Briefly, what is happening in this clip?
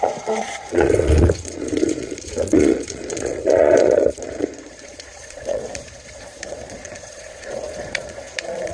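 Underwater recording: water and bubble noise against the camera.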